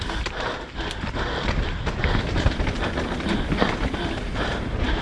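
Enduro motorcycle ridden over rough rocky trail: the engine running, with frequent short knocks and clatters from the bike bouncing over rocks.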